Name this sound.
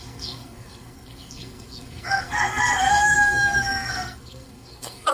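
rooster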